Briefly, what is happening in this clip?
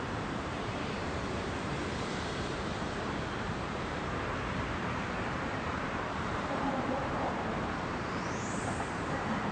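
Steady trackside din of traffic and rail noise.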